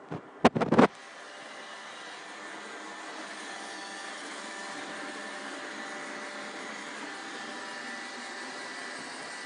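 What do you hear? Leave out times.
iRobot Roomba 780 robot vacuum running steadily over carpet: a steady whir with a faint high whine from its suction motor and brushes.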